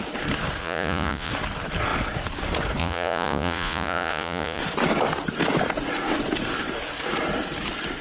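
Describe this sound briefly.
Wind buffeting the microphone in an uneven low rumble, with a few faint clicks over it.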